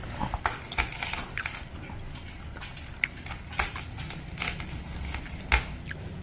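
Shallot and garlic cloves being crushed under a stone pestle on a plastic cutting board: faint irregular cracking and crackling, with a few sharper snaps.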